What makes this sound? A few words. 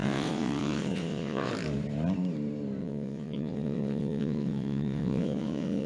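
motorcycle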